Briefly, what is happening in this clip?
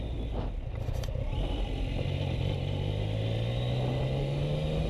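Yamaha MT-09's three-cylinder engine heard on the move through heavy wind noise.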